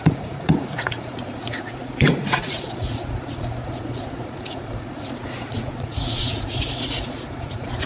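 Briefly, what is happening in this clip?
Torn watercolour-paper strips being handled and rubbed down with a glue stick: faint rustling and scraping of paper in patches, with a few sharp taps.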